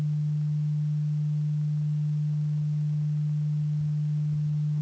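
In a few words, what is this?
tone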